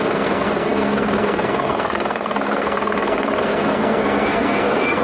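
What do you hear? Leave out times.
Race helicopter running overhead together with team cars driving past, heard as a steady dense noise.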